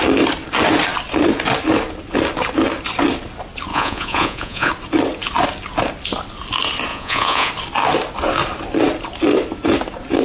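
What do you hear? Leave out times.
Thin, clear pieces of ice being bitten and crunched between the teeth.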